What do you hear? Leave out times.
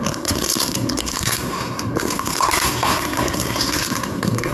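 A person biting into and chewing a raw whole onion close to the microphone.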